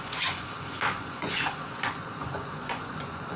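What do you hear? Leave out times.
Cooking pot hissing and sizzling as water goes in.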